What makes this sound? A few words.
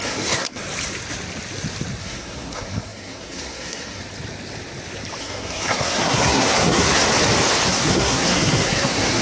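wind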